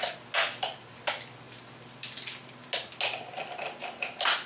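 Light metallic clinks and taps, about a dozen at irregular spacing, as the threaded rod, washers and fittings of a coil spring compressor are handled and knocked together.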